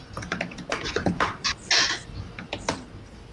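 Typing on a computer keyboard: a run of irregular keystroke clicks, the loudest about one and a half seconds in.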